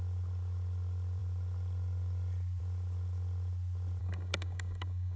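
Steady low electrical hum, the recording's mains hum, with a few sharp clicks about four and a half seconds in.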